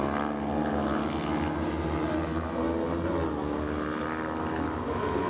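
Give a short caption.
Engines of several autocross sprint-car buggies racing together, their pitch rising and falling as they rev through the gears and lift for corners.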